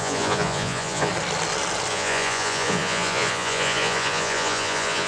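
Turkey pieces and vegetables sizzling and bubbling in stock in a pot while a wooden spoon stirs them: a steady hiss with a few faint knocks.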